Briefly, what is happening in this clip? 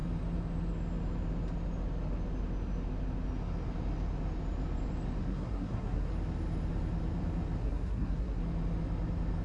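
Vehicle driving at a steady speed: a continuous engine hum with tyre and road noise.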